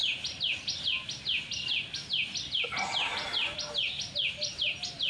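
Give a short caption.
A bird calling over and over.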